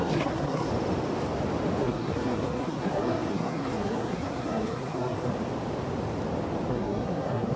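Steady, even rushing noise with no clear pitch, like wind over the microphone, with a few faint ticks near the start.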